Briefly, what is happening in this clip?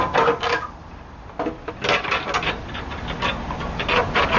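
Hydraulic floor jack being pumped and wheel work: irregular metallic clicks and clanks.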